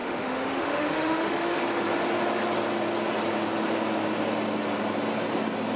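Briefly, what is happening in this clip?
Fendt 936 Vario tractor's six-cylinder diesel engine working under heavy load while pulling a deep plough.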